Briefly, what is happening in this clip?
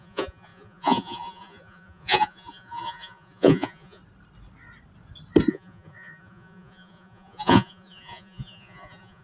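Broad-bladed hoe chopping into dry, hard earth.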